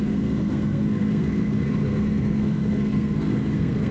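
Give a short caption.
Cabin sound of a Boeing 767-300 by its engine, a steady rumble of the turbofans at low power while taxiing.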